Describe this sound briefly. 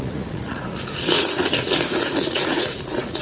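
A person eating hot instant noodles: slurping and chewing in irregular bursts, with a metal fork and spoon scraping and clinking against the bowl, and some breathing through the nose.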